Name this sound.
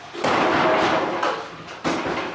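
dough on table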